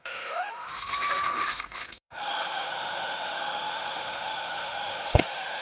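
A short rushing, water-like sound with a rising whistle, then after a brief gap a steady, static-like hiss, cut once by a quick falling swoop near the end.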